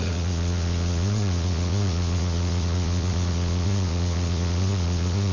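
Steady electrical mains hum with a buzzing edge from the public-address sound system, picked up by the open microphone with nobody speaking into it.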